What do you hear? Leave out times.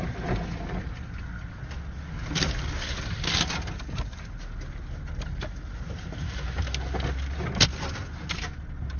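Four-wheel drive pushing through deep snow: the engine under load and the tyres make a steady low rumble, with scrapes and knocks as snow is thrown against the vehicle.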